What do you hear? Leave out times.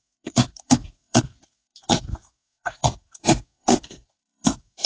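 Hands kneading, squeezing and stretching glossy glue-and-borax slime, giving a rapid string of sharp wet clicks and pops.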